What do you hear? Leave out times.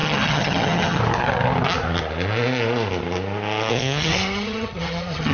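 Rally cars, a Toyota GR Yaris Rally1 among them, driven flat out through corners: engines revving up and dropping again and again with gear shifts and braking, several cars passing one after another.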